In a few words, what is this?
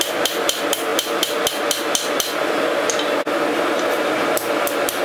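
hammer on anvil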